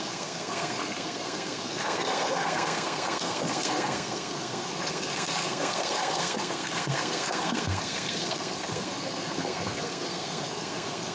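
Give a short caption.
Steady rush of a small waterfall and stream.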